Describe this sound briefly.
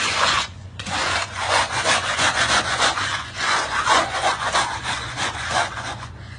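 A 12-inch diamond-design concrete hand float scraping back and forth over fresh concrete in heavy rubbing strokes, reworking a rough patch that is not up to par.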